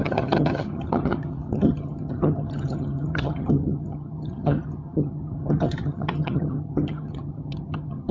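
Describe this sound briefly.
Water lapping and sloshing against a small boat's hull, with frequent light knocks and clicks of fishing gear being handled.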